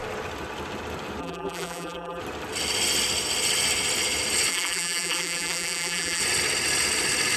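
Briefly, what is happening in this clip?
Wood lathe running with a steady motor hum while a turning tool cuts the spinning wood.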